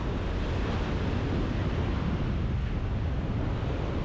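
Ocean surf breaking and washing up a sandy beach, a steady hiss of water, with wind buffeting the microphone as a constant low rumble.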